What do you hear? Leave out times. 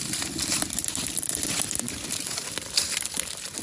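Fire crackling inside a hollow tree trunk, with leaves rustling and crumpling.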